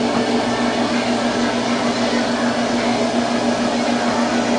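Steady whirring of an electric motor with a constant low hum.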